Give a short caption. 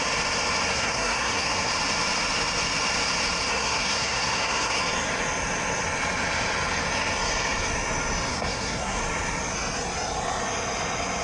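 MAP gas torch burning with a steady hiss against a boat propeller's hub, heating it to loosen the propeller on its shaft.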